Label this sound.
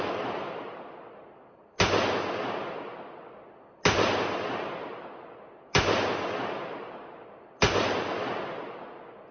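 revolver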